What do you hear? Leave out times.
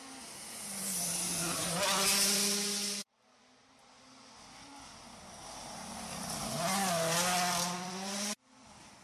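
A string of World Rally Cars driven flat out on a gravel stage, about seven passes in all. Each comes closer with its turbocharged four-cylinder engine revving up and down through gear changes and growing louder, and each is cut off abruptly by an edit.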